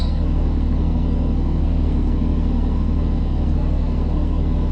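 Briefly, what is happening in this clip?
A steady low hum, unchanging throughout.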